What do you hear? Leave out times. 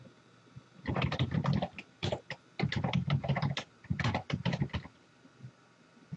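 Typing on a computer keyboard.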